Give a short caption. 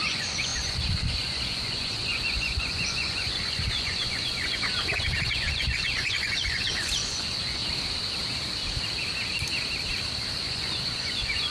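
Outdoor birdsong: songbirds chirping in quick trills over a steady high-pitched insect drone.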